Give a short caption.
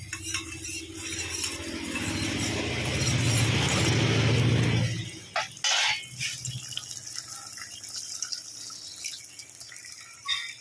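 Cornflour slurry poured into hot sauce in a metal wok.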